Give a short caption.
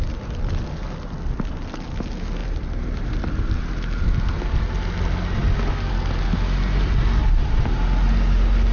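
Blizzard wind rumbling on the microphone, with a car passing along the snowy street.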